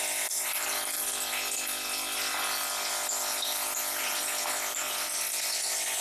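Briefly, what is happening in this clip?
Cornflour-coated chicken pieces frying in hot oil in a pan, a steady sizzle.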